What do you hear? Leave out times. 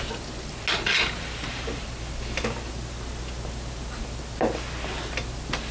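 Small hard jewellery-making pieces clinking and tapping as they are handled on a table.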